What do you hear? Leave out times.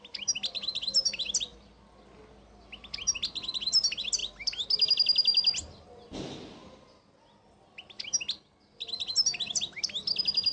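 European goldfinch of the Algerian Collo strain singing.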